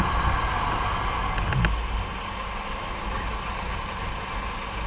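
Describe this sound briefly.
Steady road and engine noise from riding a motorcycle in traffic.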